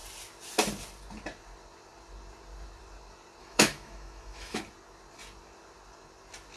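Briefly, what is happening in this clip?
Several separate sharp knocks and clicks of condiment bottles and kitchen things being handled and set down on a counter.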